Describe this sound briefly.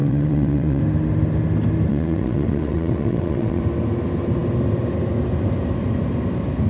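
Car engine and tyre noise heard from inside the cabin while driving at a steady pace.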